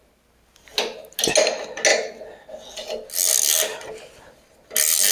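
Wrench turning a nut on half-inch threaded rod to tension a sawmill feed chain: a few metal clicks, then two rasping strokes of the wrench on the nut, each about half a second long and roughly two seconds apart.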